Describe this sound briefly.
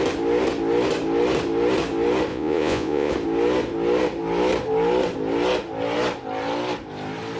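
Car doing a smoky burnout: the engine is held at high revs with the tyres spinning.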